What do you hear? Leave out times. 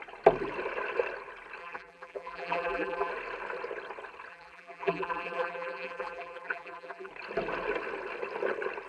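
Stand-up paddle strokes.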